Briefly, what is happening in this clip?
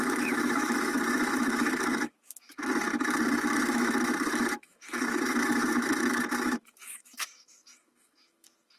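A metalworking tool cutting the steel rifle barrel for the front-sight dovetail notch.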